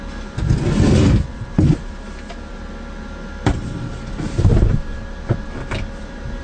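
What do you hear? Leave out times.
Handling noises in a small wooden camper as a bed is set up: knocks, clicks and rustling as a quilted foam sleeping mat is laid out and a stuffed sleeping-bag sack is moved.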